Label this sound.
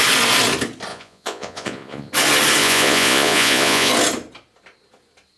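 drill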